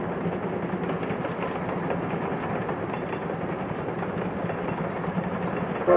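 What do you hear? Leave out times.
Double-headed steam train of C11 and C10 tank locomotives working along the line, a steady noise.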